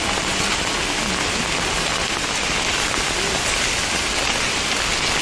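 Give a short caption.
Steady rain falling on foliage and the road, with scattered drops ticking.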